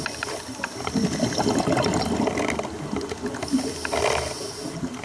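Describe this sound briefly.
Scuba diver breathing through a regulator underwater.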